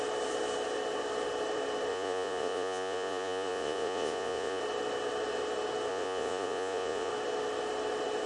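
Steady room hum with a faint hiss, holding a few fixed pitches, and two faint short clicks a few seconds in.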